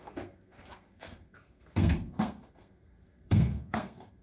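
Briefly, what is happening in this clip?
A small ball thrown against a wall and hard floor, bouncing and being caught.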